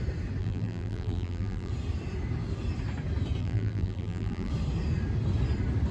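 Union Pacific double-stack intermodal train's well cars rolling past, a steady loud rumble of steel wheels on the rails.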